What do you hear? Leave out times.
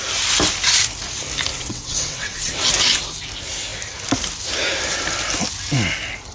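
Digging around a ginger plant with a garden tool: soil and dry leaves rustling.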